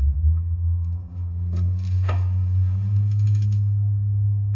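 A steady low hum from shop equipment, with a couple of sharp metallic clicks and then a quick run of ratchet clicks a little past the middle, as hand tools work on the diesel engine's crankshaft.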